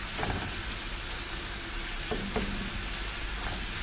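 Pieces of seasoned hedgehog fish (puffer fish) sizzling steadily in melted butter in a frying pan, stirred and turned with a wooden spatula.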